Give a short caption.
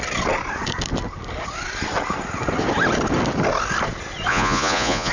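Radio-controlled cars driving on a dirt track: motor and gear whine rising and falling with the throttle over a rough scrabble of tyres, with scattered sharp knocks from bumps.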